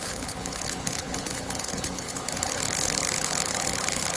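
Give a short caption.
Flux-core wire-feed welder (Forney Easy Weld 140 FCi) arc crackling steadily as a bead is run on quarter-inch steel tubing, which the welder is too weak to penetrate. A portable generator's engine runs underneath.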